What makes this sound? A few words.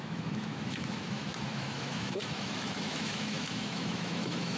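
car engine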